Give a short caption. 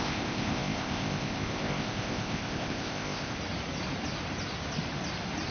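Outdoor forest ambience: a steady high-pitched insect drone over an even hiss.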